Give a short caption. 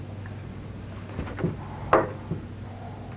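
Wood rubbing and scraping as a wooden bifold door is held and fitted against a wall-bed cabinet, with a couple of sharp knocks.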